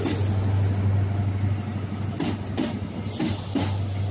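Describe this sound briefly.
Diesel engine of an InterCity 125 (Class 43) power car pulling away and passing close by.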